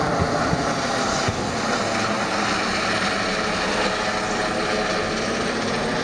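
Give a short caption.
Airbus H145 D3 helicopter passing low overhead: the whine of its twin turbine engines and the noise of its five-blade main rotor and ducted Fenestron tail rotor, loud and steady.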